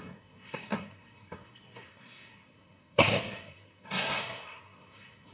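Glass and dishware being handled on a countertop: light clicks and knocks, then one sharp knock about three seconds in followed by a brief scraping rustle.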